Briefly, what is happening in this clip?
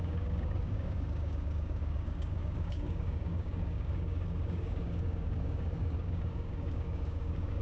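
UTB 445 tractor's four-cylinder diesel engine running steadily as the tractor drives along, heard from inside its cab.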